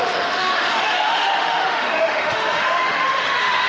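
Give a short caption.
Basketball being dribbled on an indoor court under a constant din of spectators' voices echoing in a large hall.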